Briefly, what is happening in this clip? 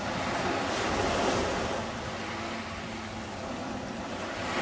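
Surf washing onto a sandy beach.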